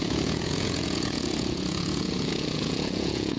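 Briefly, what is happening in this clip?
Off-road dirt bike engine running under load on a steep dirt climb, its pitch rising and falling with the throttle.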